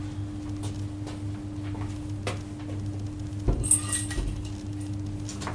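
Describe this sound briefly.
Iron weight-training gear clinking and knocking: scattered light knocks.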